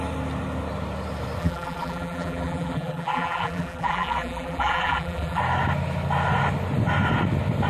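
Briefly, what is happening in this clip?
Komatsu WA470-8 wheel loader's six-cylinder diesel engine running steadily under work.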